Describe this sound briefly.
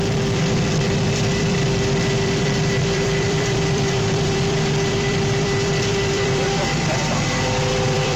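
Wood sawdust pipe dryer running: loud, steady noise from its blower fan and electric motor, with a constant humming tone over it.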